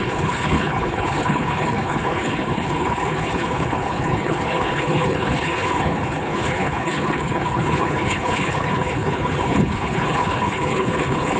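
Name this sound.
excavator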